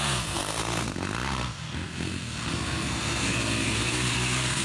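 Motocross dirt bike engines running hard, with the pitch rising and falling as the throttle is worked on and off.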